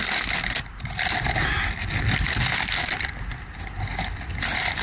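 Clear plastic bag and blue plastic mesh sleeve crinkling and rustling in irregular crackles as a new piston is unwrapped by hand.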